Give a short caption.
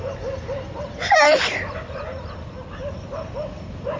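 Animal calls: many short, repeated yelping and whining calls.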